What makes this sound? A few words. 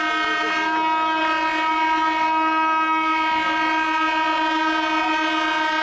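horn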